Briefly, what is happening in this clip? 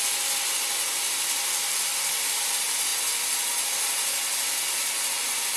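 Sawmill band saw blade ripping lengthwise through a decayed teak log: a steady, hissy cutting noise.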